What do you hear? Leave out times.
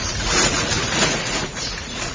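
Dry alang-alang (cogon) grass and a clear plastic bag rustling and crackling irregularly as the grass is handled and packed into the bag.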